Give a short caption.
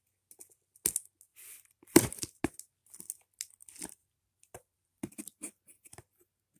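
Fingers picking and tearing at packing tape on a cardboard shipping box: scattered short scratches and rips.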